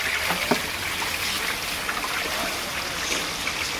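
Raw meat chunks tipped from a steel bowl into a large steel cooking pot, with one sharp knock a little under a second in and a few softer knocks, over a steady hiss.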